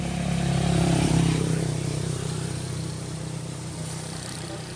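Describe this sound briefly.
A motor vehicle's engine passing by.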